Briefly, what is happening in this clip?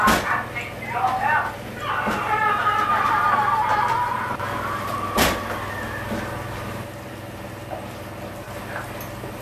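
Kitchen clatter.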